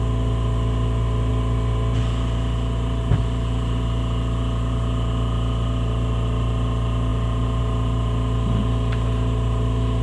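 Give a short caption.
Small oxy-propane torch burning with a steady hum while its flame plays on a sample of DIY Starlite heat-shield material.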